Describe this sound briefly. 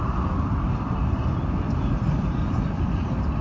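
Car driving at speed, heard from inside the cabin: a loud, steady low rumble of road and wind noise.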